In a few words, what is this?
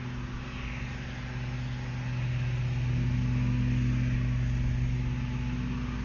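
truck engine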